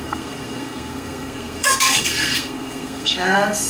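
A spoon clinking sharply on the dishes twice in quick succession, about two seconds in, while blackberries are spooned onto a waffle.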